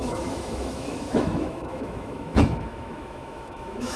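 Hankyu 66 series commuter train standing at an underground station platform, with passengers' footsteps on the platform and one sharp knock about two and a half seconds in.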